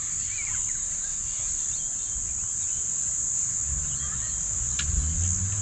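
Insects trilling on one steady high-pitched note. About halfway through, a low hum with a steady pitch comes in under it, and a few faint short chirps are heard.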